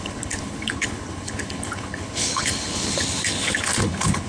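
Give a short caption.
Wet fish trap being handled on a bamboo platform: scattered taps, clicks and drips.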